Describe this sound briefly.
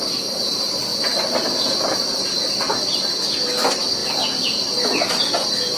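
A steady, high-pitched chorus of insects chirring outdoors, with scattered light clicks and taps.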